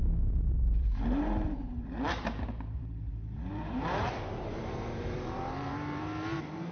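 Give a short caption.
An engine revving.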